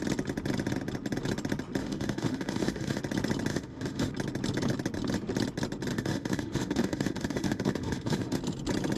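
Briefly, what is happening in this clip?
Wiegand summer bobsled running down its metal trough: a steady rolling rumble from the sled's wheels on the track, with many small rattles and knocks.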